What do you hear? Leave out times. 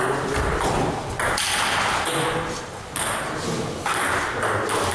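Table tennis ball clicking off bats and the table at irregular intervals, as a rally plays out and the ball is bounced between points.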